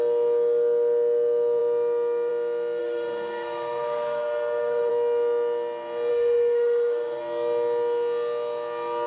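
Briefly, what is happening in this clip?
ACA Hurricane 130 MKII rotating siren sounding its steady alert tone.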